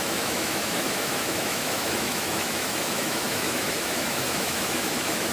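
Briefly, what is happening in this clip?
Rocky mountain stream rushing over stones and small cascades: a steady, even rush of water.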